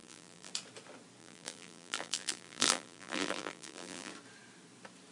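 Scattered light clicks and taps with soft rustling, the loudest about two and a half seconds in: a plastic TV remote and plush toys being handled on carpet.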